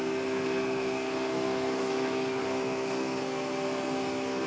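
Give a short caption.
Boeing 757 jet engine running steadily at low thrust while the airliner taxis, heard inside the cabin as a constant drone with a steady hum in it.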